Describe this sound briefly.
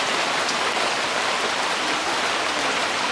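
Steady downpour of rain falling on open ground, an even hiss that holds at one level throughout.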